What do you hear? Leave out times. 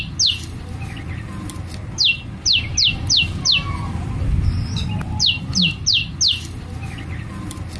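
Birds chirping in quick runs of three to five short falling notes over a low rumble. After a short break, water pours steadily from the outlet pipe of a small DIY water pump into soil, with a steady low hum underneath.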